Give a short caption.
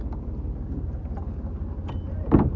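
Tractor's diesel engine running steadily with a fast low throb and a few light clicks.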